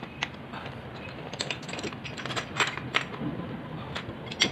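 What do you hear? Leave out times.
Light metallic clicks and taps of a pipe wrench working a brass swing check valve and its plastic union fittings.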